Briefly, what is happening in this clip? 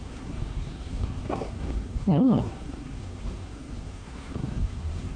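A domestic cat purring steadily while being stroked.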